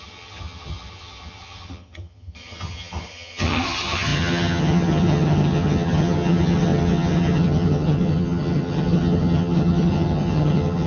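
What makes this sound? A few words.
V8 engine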